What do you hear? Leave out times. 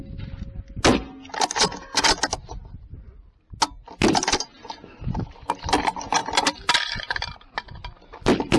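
A rifle's action being worked and handled: a dozen or more sharp metallic clicks and clacks in small clusters, as the shooter deals with repeated misfires.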